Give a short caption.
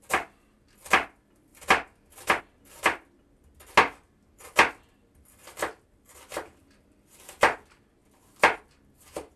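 Kitchen knife slicing an onion into rings on a wooden cutting board.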